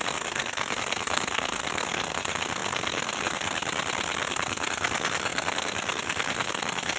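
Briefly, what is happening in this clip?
Heavy-duty impact wrench hammering continuously on the nut of a puller bracket, working against the heavy load of a power cell stuck in a rock breaker's frame.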